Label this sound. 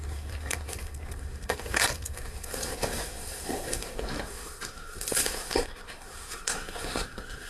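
plastic wrap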